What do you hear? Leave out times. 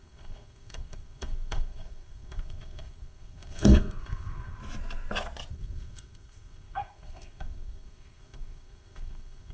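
Plastic handling sounds from a Death Star levitating Bluetooth speaker and its base: scattered clicks, taps and rubbing as the parts are picked up and set down.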